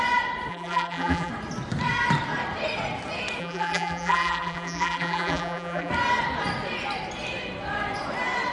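Basketball game play on a hardwood gym floor: the ball being dribbled and sneakers squeaking in short repeated chirps, with indistinct voices, all echoing in a large gym.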